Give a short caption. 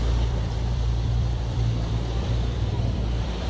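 Speedboat under way: its engine running with a steady low hum, mixed with water rushing past the hull and wind buffeting the microphone.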